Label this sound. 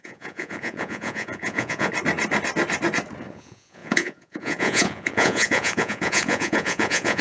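hand file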